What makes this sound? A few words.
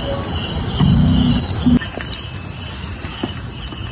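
cricket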